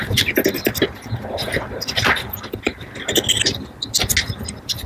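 Fabric scissors cutting through faux leather vinyl: faint, irregular snips and clicks of the blades, with the sheet rustling as it is handled.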